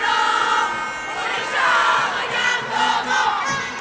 Mons, Belgium - K8strax race - Kallah girl scouts
Because it's us and we are proud to be like that ! Every year, scouts make a very big race, using cuistax. It's a 4 wheels bicycle, with two drivers. The race was located in the past in the city of Court-St-Etienne ; now it's in Mons city. The recording begins with horns. After, 2:45 mn, the Kallah guides (understand the river Kallah girl scouts) shout and sing before the race. I travel along them. Everybody is very excited to be here. The race is called k8strax. Its a codename for thighs + hunt down.